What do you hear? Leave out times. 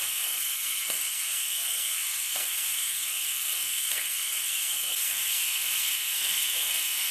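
Raw rice sizzling in hot pork lard in a soapstone pot as it is stirred, a steady hiss with faint scattered clicks of the spoon.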